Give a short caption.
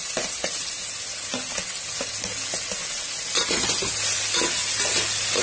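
Chopped tomatoes and green peas sizzling as they fry in hot oil in a metal pot, with a metal ladle scraping and clicking against the pot as they are stirred.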